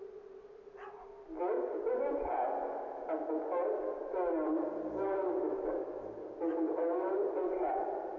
King County, WA, USA - Tolt Dam Flood Siren in Forest
Recorded on porch of my house with Tascam DR-05. This is the weekly test of the Tolt River Flood Warning System. This is a series of speakers setup in the countryside to broadcast a warning if dam breaches. My house is surrounded by old growth cedar forest, so you get a strange reverb from the forest itself.